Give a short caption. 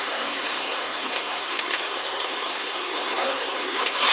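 Scattered metal clicks, knocks and short scrapes from metal drawer slide channels being handled and fitted inside a cabinet.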